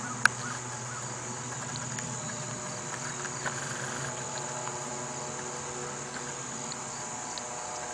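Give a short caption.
Insects chirring in a steady high-pitched drone, with a steady low hum beneath.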